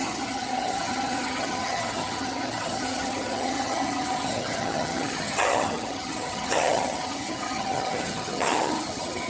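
Red-hot carburised load being lowered into an oil quench tank: a steady machinery hum with four sudden bursts of rushing noise, one just after the start and three more in the second half, as the quench oil flares up around the hot parts.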